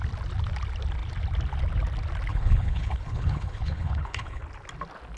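Wind buffeting the microphone over the steady rush and trickle of a small mountain stream, with a few light clicks; it fades away near the end.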